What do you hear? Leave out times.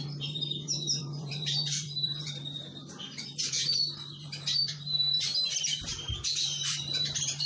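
Canaries and other small finches chirping and twittering in short, scattered calls while feeding, over a steady low hum.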